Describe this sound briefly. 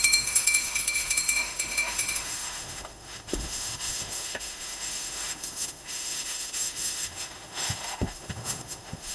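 Gloved hand rubbing and wiping a finish across the surface of a wooden cutting board, a soft continuous scratchy friction with a few light knocks.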